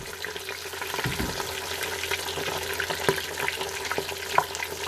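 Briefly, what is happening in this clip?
Two whole fish deep-frying in oil in a stainless steel pot, the oil sizzling and crackling steadily.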